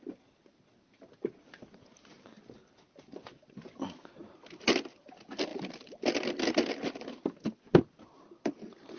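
Irregular knocks, clicks and rattling, sharpest and most frequent a little past the middle and again near the end.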